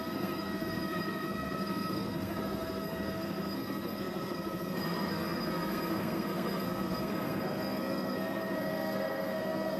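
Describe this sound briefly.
Steady engine drone with several constant whining tones over a hum, unchanging throughout.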